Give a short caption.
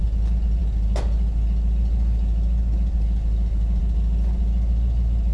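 Car exhaust at a steady idle, a constant low rumble.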